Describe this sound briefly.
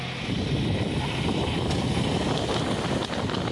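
Semi-truck's diesel engine idling, a steady low hum.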